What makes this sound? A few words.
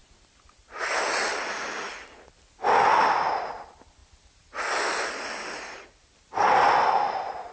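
breathing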